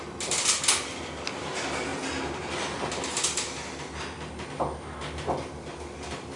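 Schindler traction elevator car travelling down, with a steady low hum from the ride and a few sharp clicks. The hum fades near the end as the car slows toward its stop.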